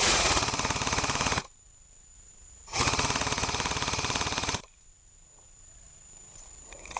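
Close airsoft rifle firing two full-auto bursts, a rapid even stream of shots, the first about a second and a half long, the second starting about three seconds in and running nearly two seconds.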